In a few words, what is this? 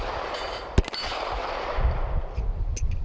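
pistol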